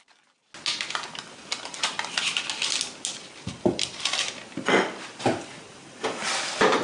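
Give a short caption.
Kitchen work sounds: crinkling, clinks of pans and utensils, and knocks on the counter, coming in irregular stretches broken by two silent gaps.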